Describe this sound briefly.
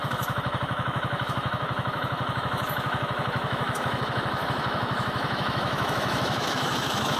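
A small motorcycle engine running steadily close by, its fast, even firing pulse continuous throughout, with road noise over it.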